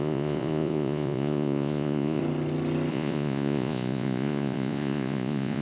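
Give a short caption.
Speedboat engine running hard as the Q Boat passes at speed.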